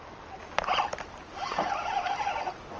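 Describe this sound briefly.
Fishing reel cranked while a hooked fish is played.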